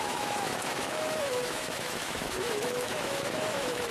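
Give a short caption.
Heavy, steady rain falls on the road and the foliage, and drops hit the umbrella held overhead. Underneath, a faint thin tone wanders up and down in pitch.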